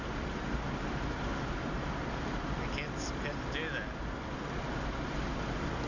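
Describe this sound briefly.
Steady road and engine noise of a moving vehicle, heard from inside its cabin. A few short, higher-pitched sounds come and go over it now and then.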